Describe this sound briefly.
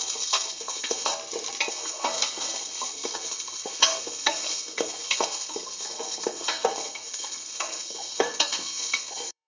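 Whole shallots and fennel seeds sizzling in hot oil in a stainless steel pan while being stirred, with frequent scrapes and clinks of the stirring utensil against the metal pan.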